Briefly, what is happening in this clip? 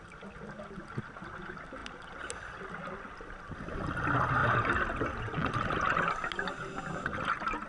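Scuba diver breathing through a regulator underwater: a few short hissing inhalations alternate with longer bubbling exhalations.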